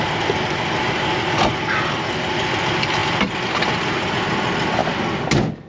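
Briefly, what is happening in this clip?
Diesel semi-truck engine idling steadily, with a few light knocks and rustles in the cab.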